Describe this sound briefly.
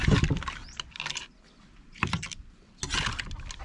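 Clattering and rustling noises.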